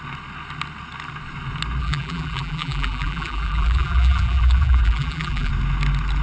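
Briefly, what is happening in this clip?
A vehicle travelling along a rain-soaked street: tyres hissing on the wet road.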